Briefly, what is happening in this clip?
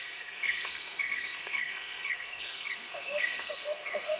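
Birds calling.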